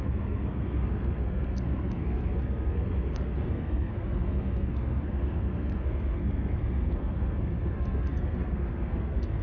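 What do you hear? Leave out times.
Steady low rumble of background noise with a few faint, scattered ticks.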